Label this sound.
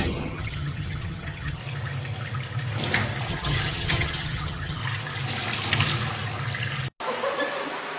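water tap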